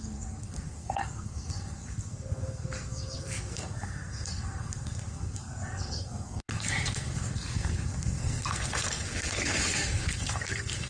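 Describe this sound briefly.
Water sloshing in a plastic basin as raw pork ribs are rubbed and washed by hand.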